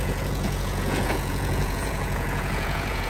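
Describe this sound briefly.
Komatsu D20P bulldozer's diesel engine running steadily.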